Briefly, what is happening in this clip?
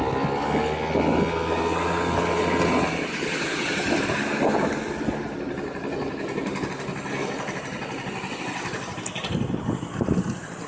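Small motor scooter engines running while being ridden through town traffic.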